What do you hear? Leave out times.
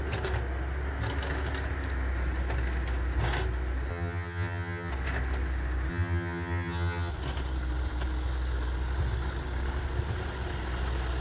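Diesel engines running steadily: a Hyundai Robex 1300W wheeled excavator and a farm tractor, whose engine pitch rises and falls as it pulls a loaded earth trolley away.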